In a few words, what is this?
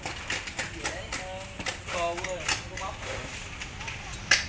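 tamping rod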